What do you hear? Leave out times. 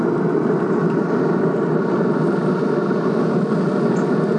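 Steady whir of a running pellet grill, its fan blowing with the lid open while it cooks at about 350°F, with a few faint ticks.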